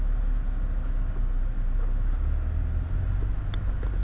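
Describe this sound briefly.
A double-decker bus's engine and drivetrain rumbling, heard from the top deck while the bus drives through traffic. The low rumble swells several times as the bus pulls away and accelerates, with scattered clicks and rattles from the bodywork.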